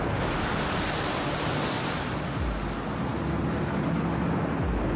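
Ocean surf: waves breaking and washing ashore, a wave surging up loudest from about half a second to two seconds in.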